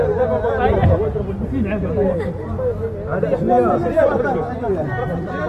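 Several men talking at once, with indistinct, overlapping chatter.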